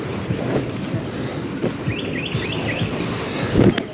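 Outdoor ambience: small birds chirping, with clothes rustling as they are handled. There is a brief low burst of wind on the microphone near the end.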